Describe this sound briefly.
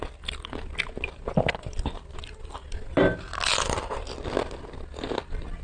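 Close-mic chewing of fuchka (pani puri): crisp fried puri shells crunching between the teeth in many small, quick crunches.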